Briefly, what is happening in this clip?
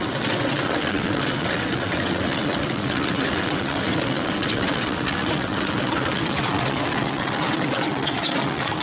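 Concrete batching plant machinery running steadily and loudly, with a constant hum and a scatter of small rattles.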